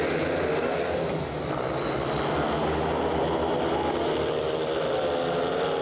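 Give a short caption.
Four speedway bikes, each a 500cc single-cylinder methanol-burning engine, racing a heat.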